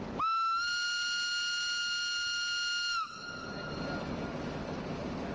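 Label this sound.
train whistle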